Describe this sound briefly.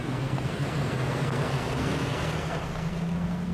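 Off-road vehicle engine running under a loud rushing noise that swells and fades.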